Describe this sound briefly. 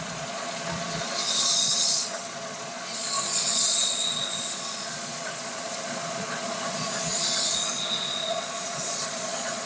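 Mini lathe running steadily, with an even whine.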